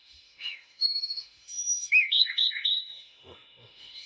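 A small songbird singing: a short curved chirp about half a second in, a held high whistle near one second, then a quick run of chirps and warbled notes around two seconds in.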